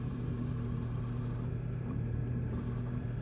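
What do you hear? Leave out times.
Craftsman benchtop drill press running with a steady hum while its 7 mm bit bores down through a small wooden pen blank.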